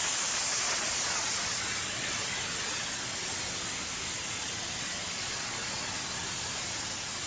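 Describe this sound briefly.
Flame-cutting torches on a CNC profile-cutting machine cutting steel plate.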